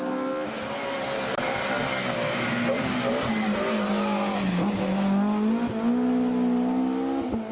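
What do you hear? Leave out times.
BMW E30 M3 Group A race car's four-cylinder engine revving up and down over and over under wheelspin as the car slides sideways.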